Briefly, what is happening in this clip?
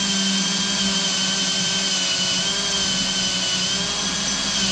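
Cordless drill boring 5/16-inch holes through an aluminium Powerglide transmission case.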